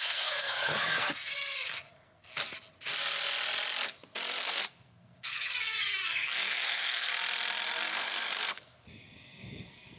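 A DeWalt sliding compound miter saw cutting lumber in several loud bursts, its motor whining down in falling pitch between cuts. About eight and a half seconds in, the bursts stop and a much quieter steady hiss takes over.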